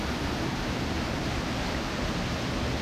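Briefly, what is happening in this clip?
River water rushing steadily through a rocky gorge: an even, unbroken roar of flowing water.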